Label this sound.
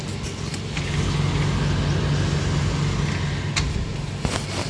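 traffic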